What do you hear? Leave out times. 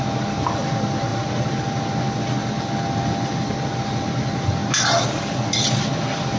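A long steel spoon stirring chicken pieces frying in ghee in a steel karahi, scraping and clanking against the pan.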